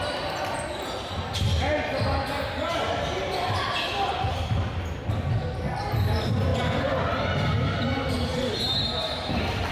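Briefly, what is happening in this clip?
Basketball bouncing on a hardwood gym court amid players' and spectators' voices, echoing in a large hall.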